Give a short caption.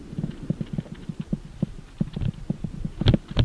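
Mountain bike rattling and knocking as it jolts down a bumpy dirt singletrack, heard from a helmet-mounted camera. A quick, uneven run of clatter goes on throughout.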